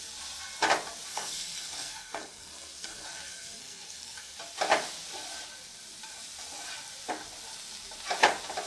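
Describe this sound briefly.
Shredded cabbage, onion, capsicum and carrot sizzling in butter in a non-stick pan while a spatula stirs and tosses them.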